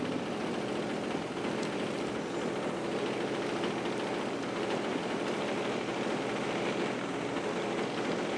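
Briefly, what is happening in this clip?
Radio-controlled model airplane's engine and propeller running steadily at low throttle as it comes in to land.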